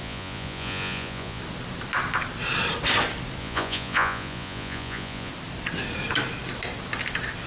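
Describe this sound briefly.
Scattered light metallic clicks and taps as a ductile-iron gland nut is turned and set back into a milling-machine vise against a parallel.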